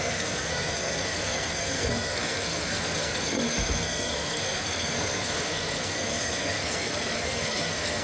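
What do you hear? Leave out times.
Running tap water pouring onto soaked, foamy soap in a basin.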